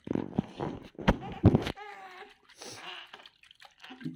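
Thumps and rustling of cloth handled close to the microphone, loudest a little over a second in, followed by a short high-pitched voice sound with a wavering pitch.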